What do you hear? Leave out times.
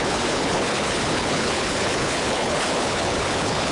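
Loud, steady wind rush on the microphone of an action camera riding on a moving motorcycle.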